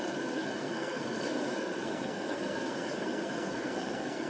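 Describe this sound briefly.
Hand pies deep-frying in hot oil.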